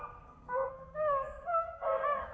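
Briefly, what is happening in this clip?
A pack of beagles baying and yelping together almost without a break, hounds in full cry running a swamp rabbit's trail.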